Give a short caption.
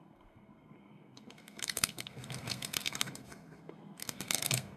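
Hands opening a cardboard speaker box: a paper seal tab peeled and torn, with scrapes of cardboard and crinkles of plastic wrap in short, scattered bursts.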